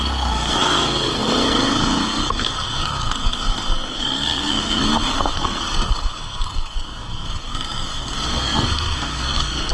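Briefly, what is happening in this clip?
KTM enduro motorcycle engine heard from the bike itself, revs rising and falling continuously as it is ridden along a rough dirt trail.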